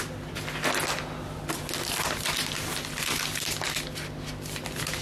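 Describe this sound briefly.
Snack packaging crinkling as it is handled, in irregular bursts of crackle over a faint steady hum.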